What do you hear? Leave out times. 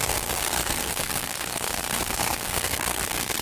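Steady hiss and dense crackle of a worn 1928 film soundtrack.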